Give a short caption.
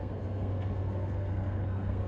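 Inside a JR E235-1000 electric train car at a station stop.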